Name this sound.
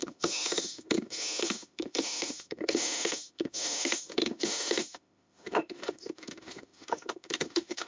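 electric screwdriver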